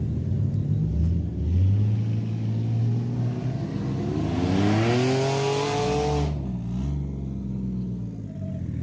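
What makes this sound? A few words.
car engine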